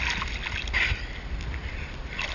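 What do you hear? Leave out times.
Choppy water lapping and splashing around a swimmer's head at the waterline.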